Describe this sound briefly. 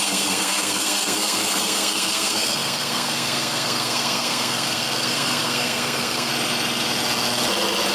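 Countertop blender running at speed, puréeing hot mushroom sauce, with its lid held down.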